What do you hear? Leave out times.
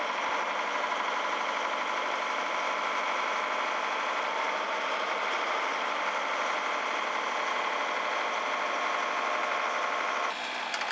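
Diesel engine of a Volvo EC210B excavator running steadily.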